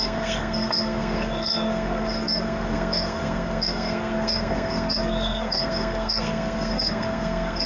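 Short high-pitched chirps repeating evenly, about three every two seconds, over a faint steady hum.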